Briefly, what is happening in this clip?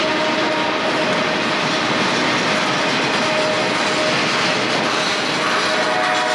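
Freight cars of a slow-moving Norfolk Southern train rolling past: steady wheel-on-rail rumble and clatter.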